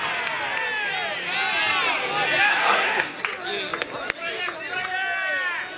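Several men's voices shouting and calling out over one another without a break, with a few sharp clicks among them.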